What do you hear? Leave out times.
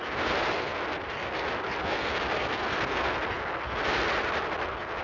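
Wind buffeting the microphone of a camera on a moving e-bike.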